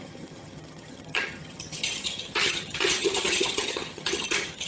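Metal measuring spoon clinking and scraping against a can of baking powder as it scoops out a spoonful. A single click about one and a half seconds in, then a busy run of clicks and scrapes that dies away near the end.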